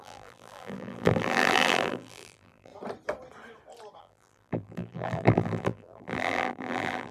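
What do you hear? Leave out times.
Body-mist spray bottles knocking as they are picked up and set down on a tabletop, several sharp knocks with handling and rustling between them.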